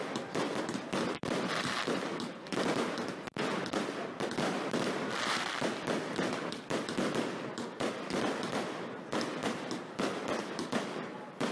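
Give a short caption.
Aerial fireworks display going off in a dense, unbroken run of bangs and crackles as shells burst overhead.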